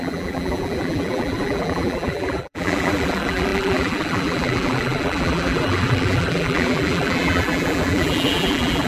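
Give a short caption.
Manila LRT Line 2 electric metro train pulling out of the station, its traction motors whining in rising tones as it speeds up and fades away.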